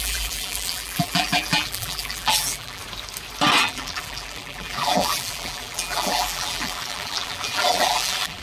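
Fried chicken pieces and potatoes sizzling in oil and masala in a wide metal pan, with a steel ladle stirring and knocking against the pan: a quick run of knocks about a second in, then single knocks every second or so.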